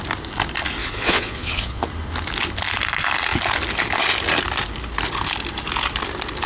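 Plastic shrink wrap crinkling and crackling as it is picked at and peeled off a Blu-ray case. It grows louder and busier about two and a half seconds in.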